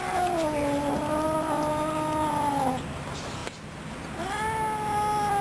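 Domestic cat giving two long, drawn-out angry yowls, each about three seconds long and slowly falling in pitch, with a short pause between them. It is the warning yowl of a cat guarding a green bean that is being taken away from it.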